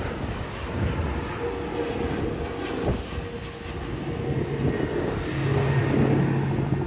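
Jet airliner engines making a loud, steady rushing noise. A low hum comes in about halfway through and stops near the end, and the sound fades a little as it ends.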